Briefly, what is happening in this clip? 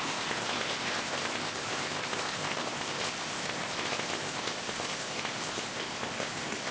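Steady, heavy rain falling, with scattered sharp drop ticks close by.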